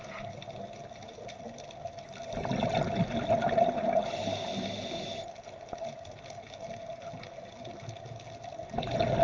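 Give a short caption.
A scuba diver breathing through a regulator underwater.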